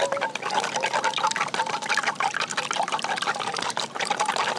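Eggs being beaten with wooden chopsticks in a stainless steel bowl: rapid ticking of the chopsticks against the metal with wet sloshing of the egg, and one sharper knock nearly four seconds in.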